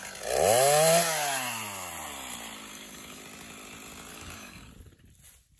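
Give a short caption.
Stihl MS 290 two-stroke chainsaw cutting through downed limbs.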